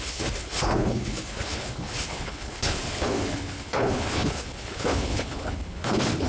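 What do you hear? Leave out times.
Rummaging through trash in a dumpster: irregular knocks, clatter and rustling as boxes and items are moved, with some glassy clinks.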